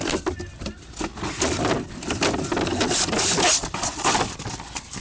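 Cardboard shipping case being handled and opened: a run of scraping and rubbing with irregular knocks, and the longest scrape about three seconds in.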